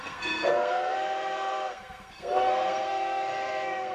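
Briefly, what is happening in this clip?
Steam locomotive No. 90 blowing its steam whistle in the grade-crossing pattern: two long blasts, one short, one long. Around the whistle, the train's wheels click steadily over the rail joints as the engine and coaches pass close by.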